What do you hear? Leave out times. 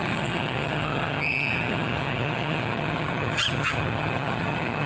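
A steady low hum and hiss.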